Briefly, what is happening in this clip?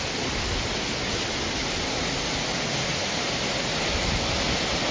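Small waterfall pouring over boulders.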